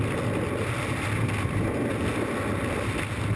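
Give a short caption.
Skydiving freefall wind blasting across the camera's microphone: a loud, steady rushing roar that gusts a little but never lets up.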